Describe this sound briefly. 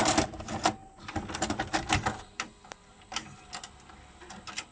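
A VHS cassette pushed into the front slot of an Akai VS-G440 four-head VCR.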